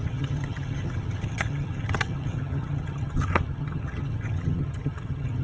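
German shepherd chewing raw meat, with a few sharp crunches about a second apart, over steady wind rumble on the microphone.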